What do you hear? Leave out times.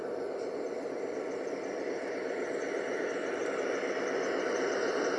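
G-scale model diesel locomotives running past close by on the track: a steady mechanical running noise with a thin high whine over it, growing slowly louder.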